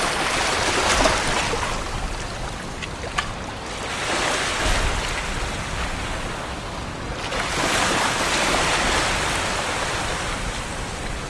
池西碼頭, Xiyu Township - Small fishing port pier
Small fishing port pier, Sound of the waves
Zoom H6+Rode NT4
Penghu County, Xiyu Township, 22 October